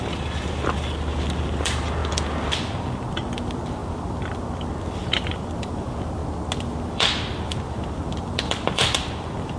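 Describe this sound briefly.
Open wood fire crackling.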